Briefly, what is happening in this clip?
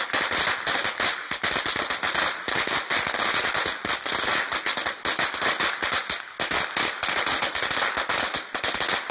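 A string of firecrackers going off in a rapid, continuous crackle of loud pops.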